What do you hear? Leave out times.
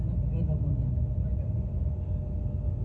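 Coach bus driving at road speed, heard from inside the cabin: a steady low engine and road rumble.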